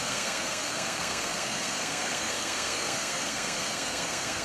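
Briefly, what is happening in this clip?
A tall waterfall's water plunging and crashing down the rock face, a steady, unbroken rush.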